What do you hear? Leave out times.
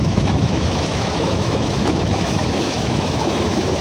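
Steady wash of sea waves, with some wind on the microphone.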